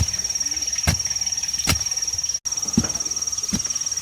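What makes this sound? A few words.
hoe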